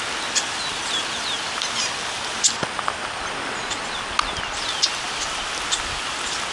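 Steady patter of light rain, with scattered sharp single ticks of raindrops landing close by, the loudest about two and a half and four seconds in. A few faint bird chirps.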